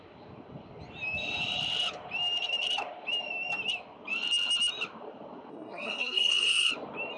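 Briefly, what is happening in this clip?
Young peregrine falcons calling.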